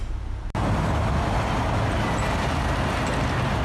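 Road traffic passing close by: a steady rumble of engines and tyres. It breaks off sharply about a second in and comes back louder.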